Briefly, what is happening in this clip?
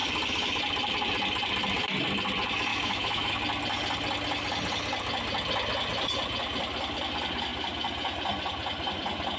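Eicher tractor's diesel engine running steadily while pulling a plough through the soil.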